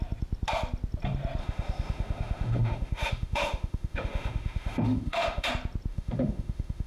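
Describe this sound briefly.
Drywall taping knife working setting-type joint compound: the blade scraping mud from the pan and the wall, with about eight sharp clacks as it knocks against the mud pan's edge.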